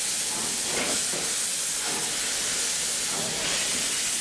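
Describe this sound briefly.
Steam locomotive pulling away from a station: a loud, steady hiss of steam from the open cylinder drain cocks.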